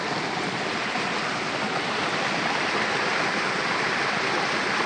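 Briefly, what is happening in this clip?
A shallow creek flowing over a sandy, stony bed: a steady rushing water sound, with a single small click late on.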